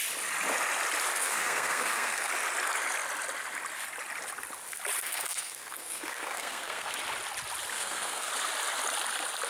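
Small sea waves lapping and washing over a sandy, shelly shore: a steady hiss of water.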